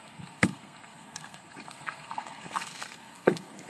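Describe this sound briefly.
Wire-mesh crab trap hauled out of the water onto a plastic kayak.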